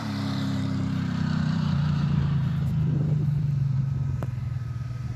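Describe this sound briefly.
A drag racing car's engine making a pass down the strip.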